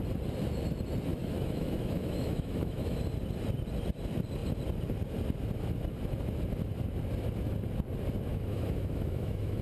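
Sport motorcycle cruising at a steady speed, recorded from the bike itself: a continuous engine drone buried in heavy, low wind rush on the microphone.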